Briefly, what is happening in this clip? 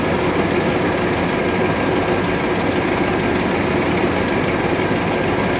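1977 GMC motorhome's Oldsmobile V8 idling steadily with the dash air conditioning running during a refrigerant recharge, with a faint steady whine over the engine.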